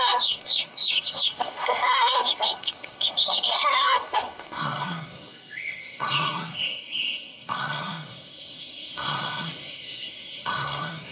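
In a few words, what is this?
chicken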